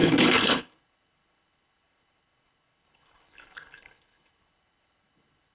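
Kitchen handling sounds as a cucumber mixture is transferred from a bowl into a plastic cup: a short, loud clatter just after the start, then a few faint clinks and scrapes about two-thirds of the way through.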